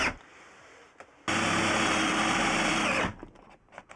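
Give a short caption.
Cordless drill boring through a timber frame rail with a twist bit, in two runs.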